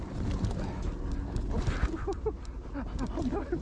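Mountain bike descending a rough, leaf-covered trail: a steady low rumble of wind and tyres, with rapid clicks and rattles from the bike over roots and bumps. A few short pitched squeaks come in the second half.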